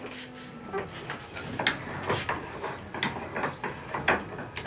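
Irregular metallic clicks and clanks from a hand-operated coil-bending jig as the metal tube of an immersion water-heater element is wound around its mandrel and the lever bar is worked. They start about a second in and come faster and louder near the end.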